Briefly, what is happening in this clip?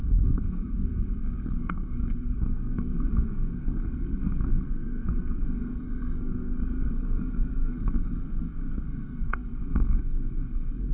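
Cabin sound of a 2016 Toyota Tacoma driving slowly over a rough dirt trail: a steady low engine and drivetrain hum.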